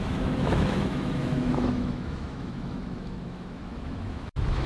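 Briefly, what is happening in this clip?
Outboard engines of center-console boats running past at speed, with the rush of water and wind buffeting the microphone.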